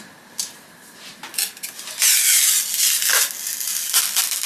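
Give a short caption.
Clear plastic mold sheets being cut with nippers, a few sharp snips.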